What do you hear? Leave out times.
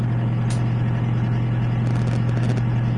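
Steady low electrical hum in the background of a home streaming microphone.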